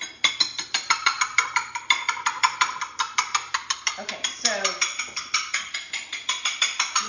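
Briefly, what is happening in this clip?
A metal fork beating eggs in a glass bowl.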